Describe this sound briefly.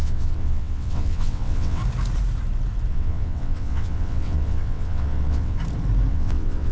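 Steady low rumble of engine and road noise heard from inside a moving passenger van used as a community bus.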